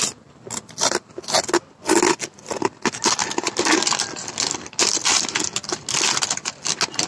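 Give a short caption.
Thin clear plastic snack bag crinkling as a hand rummages in it for fish crackers.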